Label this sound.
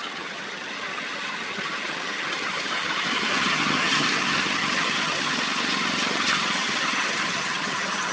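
ambient noise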